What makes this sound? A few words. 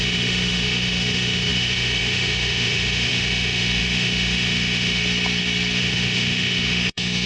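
hum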